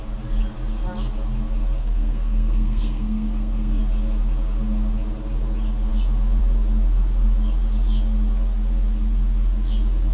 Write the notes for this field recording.
summer afternoon, very hot and dry